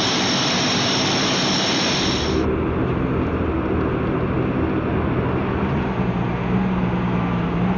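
Turboprop engines of a C-130 Hercules running on the ramp: a dense engine noise with a steady high-pitched whine. About two seconds in, the sound changes abruptly to a duller, lower engine rumble without the whine, with a low steady hum coming in near the end.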